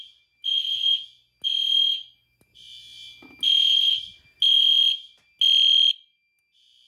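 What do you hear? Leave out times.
Fire alarm horns, including an Edwards Genesis horn strobe, sounding in alarm after a pull station was activated.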